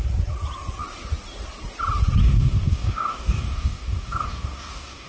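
An animal calling a short, slightly falling note over and over, about once a second, with low rumbling noise underneath that swells a little past the middle.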